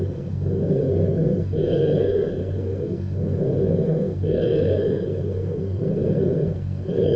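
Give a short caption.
Cavernous breath sounds heard over the chest through a stethoscope: low-pitched, hollow bronchial breathing, the sign of an underlying lung cavity with irregular walls or an open pneumothorax. About four breaths, each an inspiration and an expiration as long or longer, with a short pause between them, over a steady low hum.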